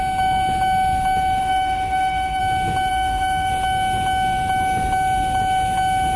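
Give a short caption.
Railway level-crossing warning alarm sounding one steady tone over the low rumble of a commuter train passing and idling motorbikes and cars.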